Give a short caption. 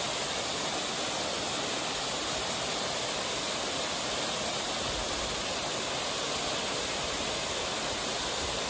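Waterfall and stream rushing steadily over rock ledges, an even wash of water noise.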